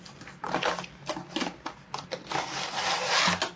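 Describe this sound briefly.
Packaging being opened and handled: irregular clicks and rustles.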